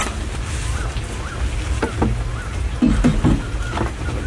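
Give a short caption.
Dry plant pieces crackling and rustling in a series of short crisp crackles as hands crumble them over cooked rice on a bed of leaves.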